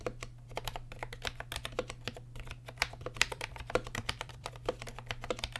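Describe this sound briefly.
Fast, continuous typing on a vintage NMB RT8255C+ keyboard with Hi-Tek 725 black "space invader" switches made linear by removing their click-arms.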